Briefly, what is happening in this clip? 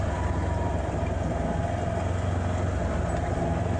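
Side-by-side utility vehicle's engine running at a steady pace as it drives along a dirt road, heard from the seat of the open cab.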